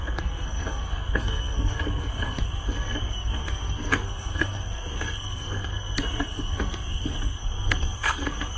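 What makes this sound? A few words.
footsteps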